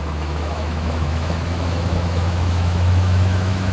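Speedboat engine running steadily with a low drone, getting louder about two and a half seconds in, over the hiss of water along the hull.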